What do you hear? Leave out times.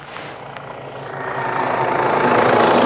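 Snowmobile driving past close by towing sleds.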